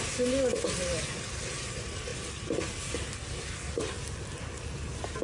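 Mutton keema sizzling in a steel pot over a wood-fired chula as it is stirred, with a few sharp metallic clinks of the spoon against the pot.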